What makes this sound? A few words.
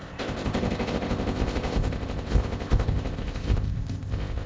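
gunfire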